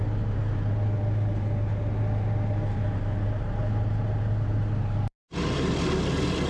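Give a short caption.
Tractor engine running steadily under load, heard from inside the cab, with a trailed forage harvester working alongside as it blows chopped grass into the trailer.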